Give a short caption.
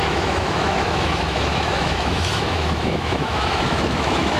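Pickup truck engines running with a steady low drone as two pickups chained tail to tail pull against each other in a truck pull.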